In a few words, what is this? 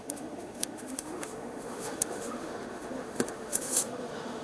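clicks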